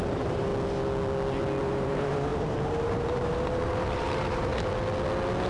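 Sport motorcycle engine running at high, steady revs at highway speed. Its pitch rises slowly through the second half as the bike speeds up. Wind rumbles on the microphone throughout.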